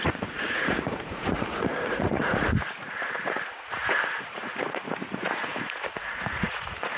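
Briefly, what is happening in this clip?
Footsteps of a walker in boots on snow, a run of steady, regular steps.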